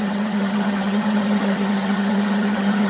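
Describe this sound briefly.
Electric arc welding on a steel frame.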